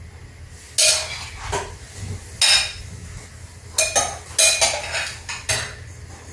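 A metal spoon clinking and scraping against a skillet while sweet potato stuffing is spread around the pan: about half a dozen separate sharp clinks, the loudest about two and a half seconds in.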